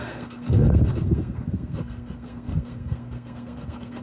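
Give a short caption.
Coloured pencil scratching softly on paper, pressed hard while shading in small strokes.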